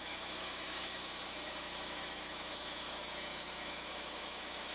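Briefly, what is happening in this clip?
Portable Wood-Mizer LT40 HD band sawmill running, its 29 hp Kohler EFI gas V-twin engine driving the band blade as the saw head cuts along a squared log.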